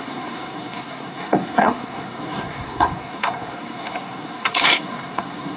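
Sharp knocks and clicks of kitchen things being handled on a wooden table and wooden cutting board. The loudest is a double knock about one and a half seconds in, then single clicks, and a short cluster of clatter about four and a half seconds in as a tomato and knife go onto the board.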